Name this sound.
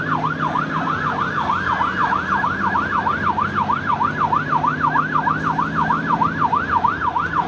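siren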